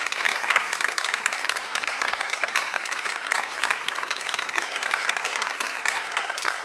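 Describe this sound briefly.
Audience applauding.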